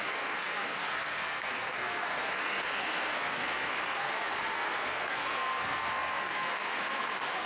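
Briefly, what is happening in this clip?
Theatre audience applauding steadily: dense, even clapping from a large crowd.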